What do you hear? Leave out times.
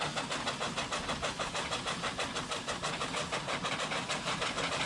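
Steam traction engines working hard under load, their exhaust chuffing in a quick, even beat.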